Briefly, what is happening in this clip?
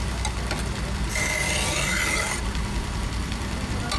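AMK-75 belt sharpener grinding a chef's knife.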